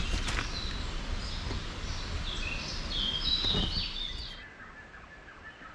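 Birds chirping over a steady rushing background noise in a forest. About four and a half seconds in the rushing drops away, leaving only faint bird calls.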